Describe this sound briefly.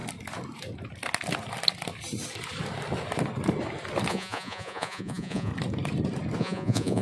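Freshly caught small tuna flapping on a wet wooden deck: irregular slaps and taps of tails and bodies on the boards, over a low rumble.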